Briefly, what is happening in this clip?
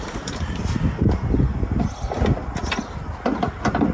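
Scattered light clicks and knocks from hands working in a car's engine bay, with no starter cranking and no engine running.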